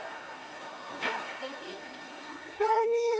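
Fountain jets splashing steadily into a pool, with faint voices in the background. About two and a half seconds in, a person right at the microphone lets out a loud, steady-pitched held vocal sound for about a second.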